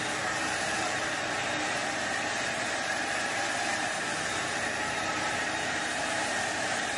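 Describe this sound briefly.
Portable carpet extractor's vacuum motor running steadily, drawing air and cleaning solution up through the floor wand as it passes over the carpet: an even, unbroken whoosh.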